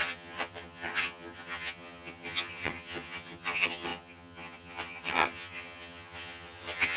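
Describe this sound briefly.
Irregular metal clinks and knocks from a bench vise and a forged railroad spike being handled, with the vise handle turning.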